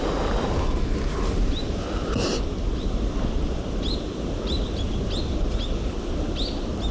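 A small bird chirping, short high calls about twice a second starting about halfway in, over a steady low background rumble. A single sudden knock or handling bump a couple of seconds in.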